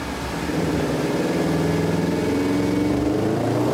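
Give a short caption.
Racing motorcycle engine on a dynamometer.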